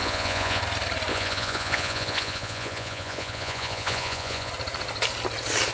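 Small motorcycle engine running steadily at low revs, with a few faint clicks scattered over it.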